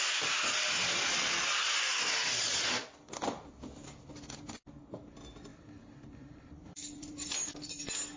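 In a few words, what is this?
angle grinder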